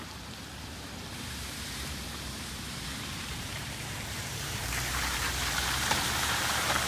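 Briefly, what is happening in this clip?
Muddy stormwater runoff running across a flooded road, a steady hiss of flowing water.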